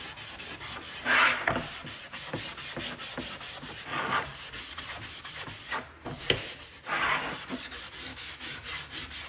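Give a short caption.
Sanding block rubbed in quick back-and-forth strokes along the painted edge of a round wooden tray, wearing the water-based paint back to show bare wood.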